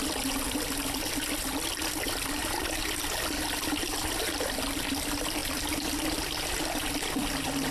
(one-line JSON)
{"title": "Malinica, Klana, water stream", "date": "2008-07-08 12:30:00", "description": "Water stream below a small concrete bridge - you can hear a special: \"concrete reverb effect\" on this recording (-.", "latitude": "45.47", "longitude": "14.38", "altitude": "607", "timezone": "Europe/Ljubljana"}